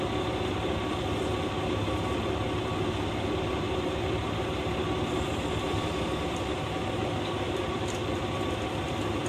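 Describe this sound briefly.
KiHa 120 diesel railcar's engine idling steadily while the train stands at a station, heard from inside the car, with an even hum that does not change pitch.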